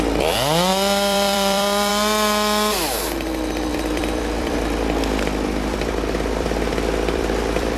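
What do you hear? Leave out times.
Chainsaw running at idle.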